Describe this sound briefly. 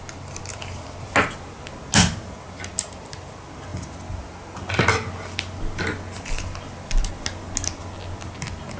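Plastic K'nex rods, connectors and gears clicking and rattling as they are handled and snapped together. Scattered faint clicks.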